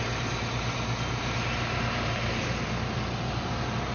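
Steady drone of a running vehicle: a low hum with an even rushing noise over it, unchanging throughout.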